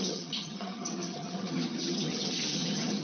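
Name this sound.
water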